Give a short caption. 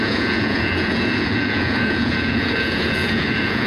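Double-stack intermodal container train passing at speed: a steady, loud rumble and rattle of well cars rolling over the rails, with a thin high ringing tone held over it.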